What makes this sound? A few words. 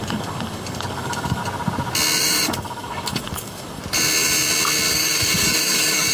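warning buzzer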